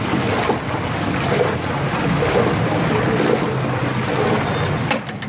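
Mango pulp poured in a stream from a steel jug into a large pot of milk and ice while a ladle stirs it: a steady splashing rush that falls away shortly before the end, with a few clicks after it.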